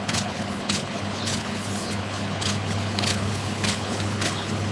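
Tailor's scissors cutting through paper pattern sheet in a steady run of snips, about one every half second, over a steady low hum.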